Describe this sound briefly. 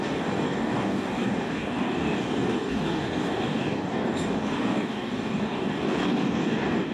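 Train running close by on the rails.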